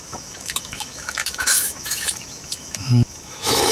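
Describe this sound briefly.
Mud crab being eaten by hand.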